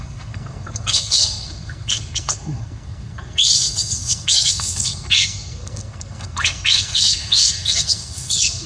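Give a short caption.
Baby macaque screaming in rapid trains of short, shrill squeals, bout after bout with short pauses between: a distress cry.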